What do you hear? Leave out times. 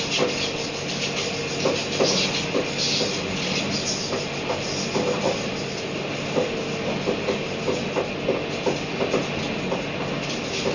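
Electric tram running on its rails, with frequent clicks and rattles from the wheels over the track and a steady motor hum.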